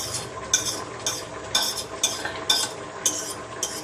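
Metal fork scraping and clinking across a ceramic plate in quick repeated strokes, about two or three a second, as shredded chicken is pushed off the plate into a pot of dal.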